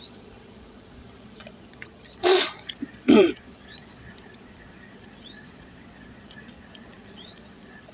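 A man coughs twice close to the microphone, a little over one and a half seconds in and again about a second later, the second cough louder and throatier. Faint short bird chirps come now and then afterwards.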